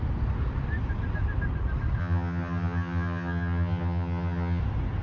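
Road traffic passing: a steady noise, heaviest in the low end. About one and three seconds in, two brief, faint runs of a high pulsing tone can be heard.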